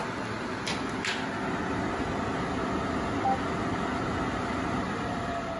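Xiaomi Mi Purifier Pro H's DC fan blowing steadily, a whooshing air rush from the top grille. Two sharp clicks come about a second in, a short beep in the middle, and near the end the motor's pitch starts to fall as the fan slows down.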